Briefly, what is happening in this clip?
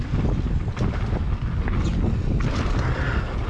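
Wind buffeting an action camera's microphone on a fast mountain-bike descent, mixed with tyre noise on the dirt trail and many short knocks and rattles of the bike over bumps.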